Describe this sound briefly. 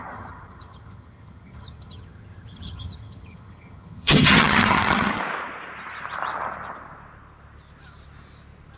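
Three single shots from a PPS-43C firing 7.62×25 mm Tokarev.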